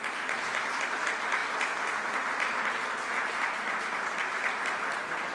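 Steady applause from a group of people clapping their hands, holding an even level throughout.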